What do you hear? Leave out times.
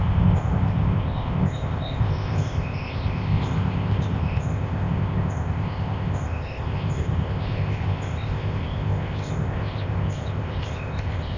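Birds chirping faintly at dawn.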